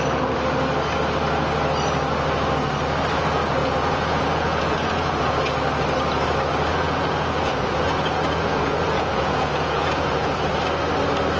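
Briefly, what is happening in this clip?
Liebherr PR 776 crawler bulldozer's diesel engine running steadily under load as it pushes rock and fill, with the rumble of the machine working.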